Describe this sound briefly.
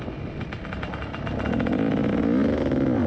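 Dirt bike engine heard close from the rider's helmet camera, revving up and dropping back over and over as it is ridden along a rough dirt trail.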